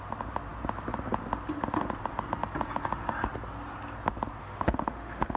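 Hot oil sizzling and crackling with quick irregular pops as fish balls deep-fry in a small pan. A few louder knocks come in the second half as a metal slotted spoon lifts the balls out.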